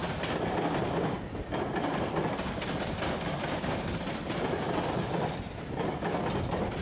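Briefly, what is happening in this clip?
Metra MP36PH-3S diesel locomotive passing close with its engine humming low. A string of stainless-steel bilevel passenger cars follows, rolling by with clickety-clack over the rail joints.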